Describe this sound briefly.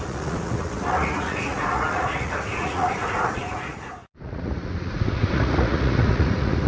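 A fishing tug running through rough water: a steady low engine hum under rushing spray and wind noise on the microphone.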